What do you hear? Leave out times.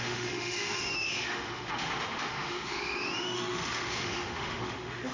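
Electric garage door opener running with a steady hum as the sectional garage door rolls up.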